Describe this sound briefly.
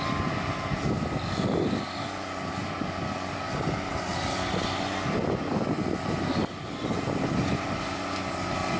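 A 285-horsepower Case IH tractor engine running under load as it pulls a Simba Solo 300 disc harrow through ploughed soil.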